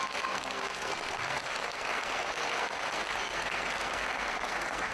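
Audience applauding, starting as the ensemble's last held note dies away in the first half-second.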